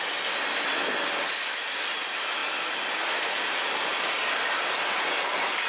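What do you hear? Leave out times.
Freight train tank cars and flatcars rolling past at close range: a steady rumble and clatter of steel wheels on the rails.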